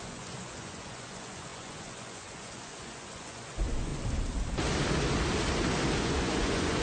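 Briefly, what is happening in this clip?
Steady rushing noise of a brown floodwater torrent and rain.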